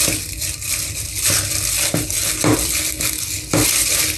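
Disposable plastic gloves and cling film rustling and crinkling as hands press crumbled chocolate sponge cake into a film-lined round pan, with a few sharp ticks.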